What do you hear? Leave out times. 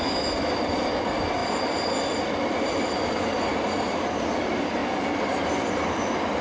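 Double-stacked intermodal container wagons rolling past: a steady rumble of steel wheels on rail, with thin, wavering high-pitched wheel squeal from the flanges on the curve.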